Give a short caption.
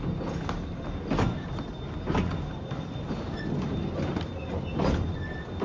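Heritage railway carriage rolling along the track: a steady rumble from the wheels on the rails.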